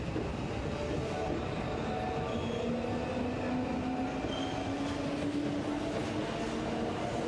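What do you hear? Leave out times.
Orange JR Osaka Loop Line electric commuter train pulling out of the platform and accelerating away.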